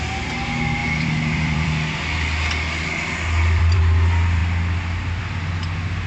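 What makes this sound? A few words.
vehicle engine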